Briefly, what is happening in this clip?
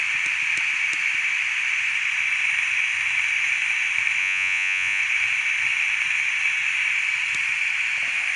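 Steady static hiss from a HackRF One PortaPack receiver in narrowband FM mode, played through a small salvaged laptop speaker: the receiver is tuned where there is no signal, so only noise comes through.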